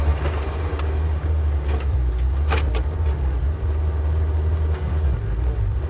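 Yanmar ViO50 mini excavator's diesel engine running steadily under digging load, with a few short scraping clicks as the bucket works the soil. The low engine note eases about five seconds in.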